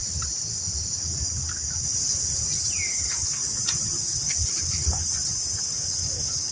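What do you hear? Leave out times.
Steady high-pitched insect chorus, a constant shrill drone.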